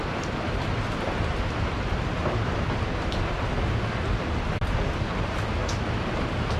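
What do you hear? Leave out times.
Steady rain falling on a porch, with single drops tapping now and then.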